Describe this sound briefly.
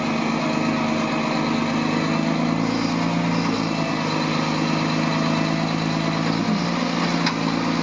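Roll-off truck's diesel engine running steadily to power the hydraulic hoist while a loaded roll-off dumpster is pulled up the tilted bed and the bed is lowered. A held whine sits over the engine.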